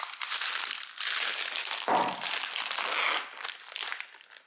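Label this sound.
plastic bag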